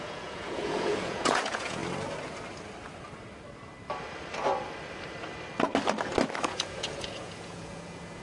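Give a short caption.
Full aluminium soda cans crushed under a car tyre on asphalt.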